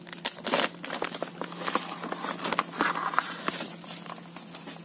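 Plastic sheet crinkling and crackling as it is peeled back off a wooden stingless-bee hive box. The rustling is busiest in the first four seconds and dies down near the end.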